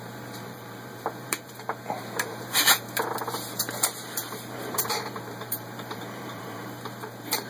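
Denim swatch being handled and pulled free from under the presser foot of a sewing machine: faint, irregular rustles with light clicks and taps, busiest about two to three seconds in.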